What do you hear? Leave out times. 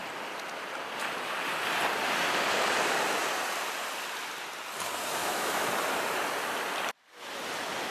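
Sea surf breaking and washing up a sandy beach.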